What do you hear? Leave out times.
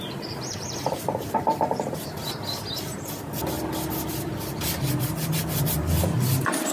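A paintbrush's bristles brushing finish onto pine seat and table tops: a soft, scratchy rubbing made of many short strokes.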